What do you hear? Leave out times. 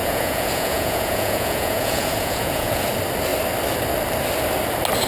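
Steady rushing background noise.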